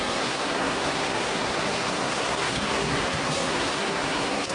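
Steady rush of surf washing over shallow water.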